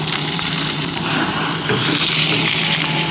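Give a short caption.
Doosan crawler excavator's diesel engine running steadily while the bucket digs into gravel and sand.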